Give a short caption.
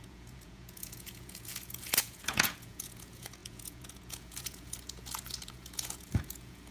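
Trading card packaging crinkling and cards being handled: scattered crackles and rustles.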